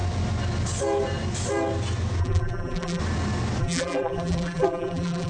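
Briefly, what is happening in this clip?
Norfolk Southern diesel freight locomotives approach with a steady low engine drone.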